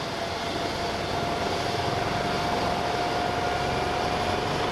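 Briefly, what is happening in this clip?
Airbus H135 P3 helicopter's twin Pratt & Whitney PW206B3 turboshaft engines running on the ground before take-off: a steady turbine whine, wavering slightly in pitch, over a dense rushing noise.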